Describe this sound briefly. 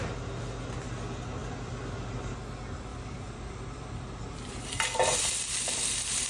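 Sliced shallots, julienned ginger and dried red chilies frying in hot oil in a non-stick pan.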